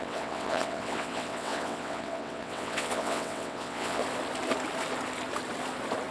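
Small lake waves lapping and splashing close by, in many short irregular slaps over a steady wash of water. A steady low hum runs underneath.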